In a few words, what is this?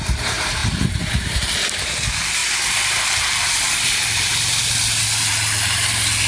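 car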